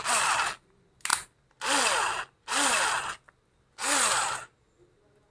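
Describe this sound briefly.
Small 3.6 V cordless screwdriver with a drill bit in its chuck, its motor and gearbox whirring in six short trigger bursts, each spinning up and winding straight back down.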